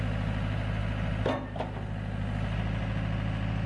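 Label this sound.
excavator engine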